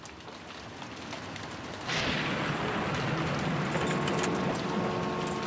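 Heavy rain fading in, with a thunderclap about two seconds in. From about four seconds in, car horns sound over the rain, louder near the end.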